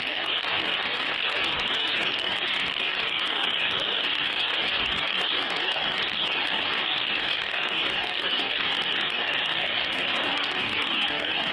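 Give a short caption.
PCMC 23 cm napkin machine running, feeding a paper web over its rollers: a loud, steady, unchanging industrial din with a strong high hiss-like rattle over a low hum.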